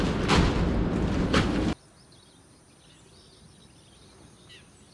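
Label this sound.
truck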